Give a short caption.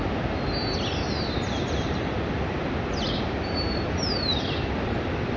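Birds chirping.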